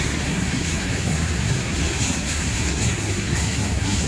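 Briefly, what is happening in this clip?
Freight train's cars rolling past close by, steel wheels running over the rails in a loud, steady rumble.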